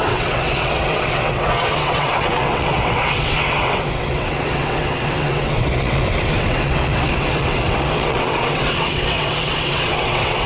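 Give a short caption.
Pressure washer running steadily, its high-pressure water jet hissing and spattering against a sheet-metal tractor panel. The jet is blasting loosened rust and paint off the panel after electrolysis rust removal.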